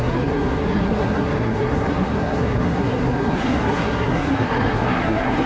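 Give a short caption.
Steady low rumble and hiss of background noise.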